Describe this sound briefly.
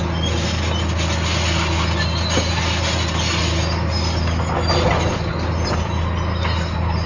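Bulldozer's diesel engine running steadily, with high metallic squealing and squeaking from its steel crawler tracks as it moves.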